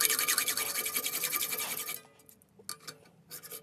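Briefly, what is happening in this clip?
Hand hacksaw cutting through a brass bar about 6.5 mm thick clamped in a vise: repeated rasping saw strokes.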